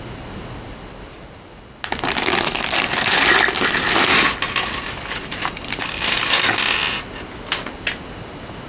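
A thin plastic LEGO polybag crinkling as it is handled and opened. Small plastic bricks then clatter out onto a wooden table, with a couple of last pieces clicking down near the end.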